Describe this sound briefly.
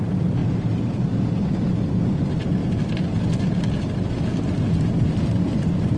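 Car wash water jets and brushes pounding on a car in a steady, heavy rumble.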